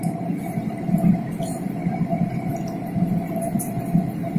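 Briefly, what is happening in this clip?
Steady low drone of a jet airliner's engines and airflow heard inside the passenger cabin while descending to land, with a few faint scattered clicks.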